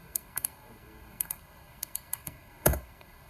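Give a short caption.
Clicks from a computer keyboard and mouse: scattered sharp clicks, some in quick pairs.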